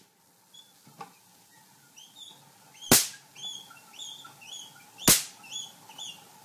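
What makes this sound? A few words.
electric spark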